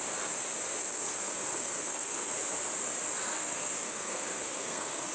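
Steady, high-pitched chorus of insects shrilling without a break, over faint outdoor hiss.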